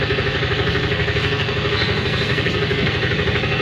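An engine running steadily at idle, with an even, rapid pulsing and a steady hum.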